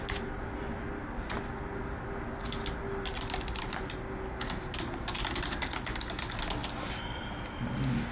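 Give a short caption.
Typing on a computer keyboard, keystrokes coming in several quick bursts separated by short pauses.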